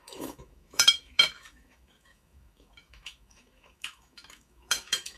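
Metal spoon clinking and scraping against a porcelain soup bowl: scattered sharp clinks, the loudest in quick pairs about a second in and again about five seconds in.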